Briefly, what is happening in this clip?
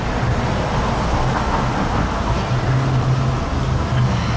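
Outdoor street background: a steady low rumble of passing traffic with wind on the microphone.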